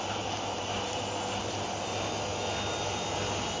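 Washing machines in their final spin cycle: a Miele W5748 drum spinning up towards 1200 rpm, a steady hum of motor and drum, with a Whirlpool AWM 1400 running alongside as it gets ready for its next spin burst.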